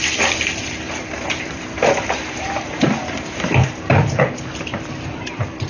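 A small knife peeling and scraping a fruit by hand: a few short, separate scrapes and knocks, the clearest about one and a half to four seconds in, over a faint steady hum.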